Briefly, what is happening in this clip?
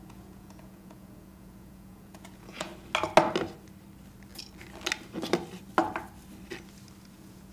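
Hard plastic vacuum hemispheres and their fittings being handled: scattered clicks and knocks.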